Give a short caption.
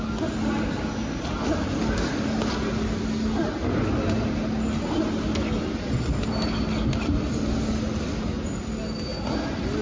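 Boxing sparring in a ring: occasional soft thuds of gloved punches and footwork on the canvas over a steady low hum and indistinct background voices.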